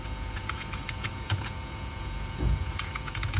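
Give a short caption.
Computer keyboard keys tapped lightly, single clicks and short quick runs of several, as the setup screens are stepped through. A faint steady hum sits underneath.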